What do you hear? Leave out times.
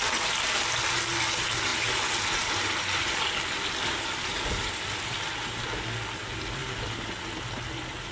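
Canned sardines in tomato sauce sizzling and bubbling in hot oil in a frying pan, with onion and garlic. It is a steady hiss that slowly dies down as the pan settles.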